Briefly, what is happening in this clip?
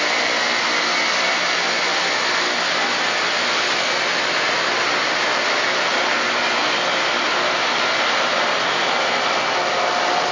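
Loram rail grinder passing at work, its rotating grinding stones running against the rail in a steady, loud hiss, over the drone of its diesel engines.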